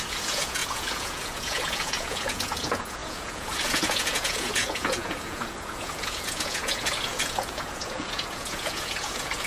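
Wet grated manioc (cassava) pulp being kneaded and pressed by hand on a round sieve, with liquid trickling through into the bucket below. A steady run of small wet clicks and dribbling.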